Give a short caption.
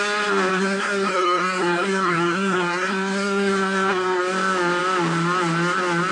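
Ridgid JobMax 24-volt cordless multi-tool running under load while making a cut: a steady motor whine whose pitch wavers and dips as the blade bites.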